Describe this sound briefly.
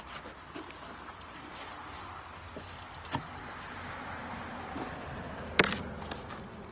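Wooden beehive boxes and covers being handled and lifted off: scattered sharp knocks and scrapes of wood on wood.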